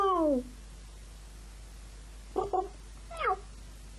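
Vermeulen flute, a straight-blown slide flute, imitating animal calls from the score: a held note that slides down and ends about half a second in, then two short yelps and a quick downward slide near the end, like a meow.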